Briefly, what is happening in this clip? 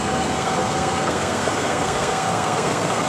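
Trommel screen running: electric motors and gear reducers turn the screening drum and drive the belt conveyors, with soil spilling off the discharge conveyor. A steady mechanical noise with a few steady hums, unchanging throughout.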